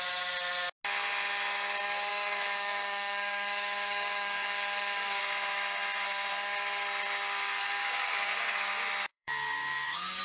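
Small electric drone motor on a test stand running steadily, a loud constant whine with a buzzing hum. It drops out for a moment twice, and near the end the pitch steps up as the motor speeds up.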